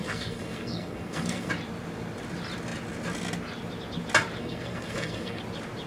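A 5 1/4" floppy disk drive crackling and popping as it burns inside a running Proctor-Silex microwave oven, over the oven's steady hum. There is one sharp, loud pop about four and a half seconds in.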